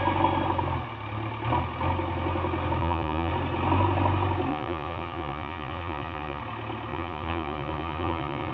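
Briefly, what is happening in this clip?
JCB 3DX backhoe loader's four-cylinder diesel engine running under working load, its drone swelling and easing as the machine manoeuvres with its front bucket on the soil, with a few faint knocks.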